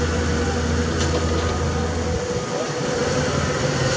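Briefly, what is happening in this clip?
CAT 320D L long-reach excavator's diesel engine and hydraulics running as the long boom lifts the bucket out of the canal and raises it, with a steady whine over the engine note.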